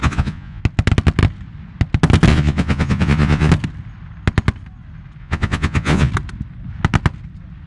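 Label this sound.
machine gun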